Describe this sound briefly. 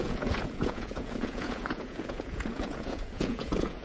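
Mountain bike riding over a rocky dirt trail: the tyres crunch and bump over stones while the bike rattles and clatters in quick, irregular knocks.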